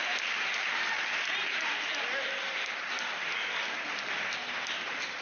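Church congregation applauding in response to the sermon, with a few voices mixed in; the clapping is loudest at first and dies away over the few seconds.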